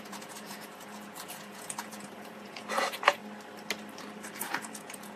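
Soft close-up eating sounds: a spoon tapping and scraping in a takeaway tub of tteokbokki and quiet mouth sounds, with a short cluster of clicks and taps about three seconds in and a few single ticks after. A faint steady hum runs underneath.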